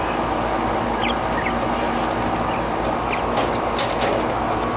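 A few short, high chirps from quail in a cage, over a steady mechanical hum.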